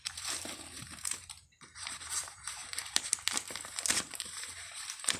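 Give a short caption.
Newspaper wrapping crinkling and rustling as it is unwrapped by hand, with a bit of tearing.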